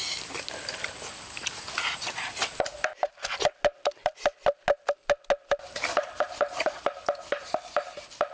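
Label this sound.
knocking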